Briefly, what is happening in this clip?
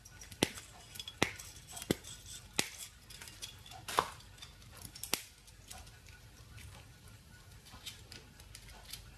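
Small hand snips cutting away the base of a nixie tube, each closing of the jaws giving a sharp snap or click.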